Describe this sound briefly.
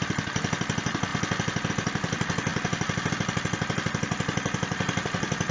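Briggs & Stratton 2 HP single-cylinder four-stroke engine running steadily at an even, rapid firing beat.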